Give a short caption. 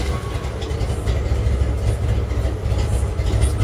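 Ford Mustang 5.0 V8 idling steadily, heard up close.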